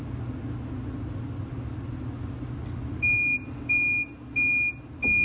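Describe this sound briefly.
Steady low hum inside a CRH high-speed train carriage standing at the platform.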